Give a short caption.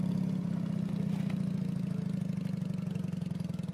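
Dnepr sidecar motorcycle's flat-twin engine running under way.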